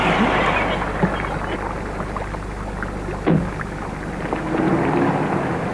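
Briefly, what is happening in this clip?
Film soundtrack of a car pulling up: a steady rush of vehicle noise.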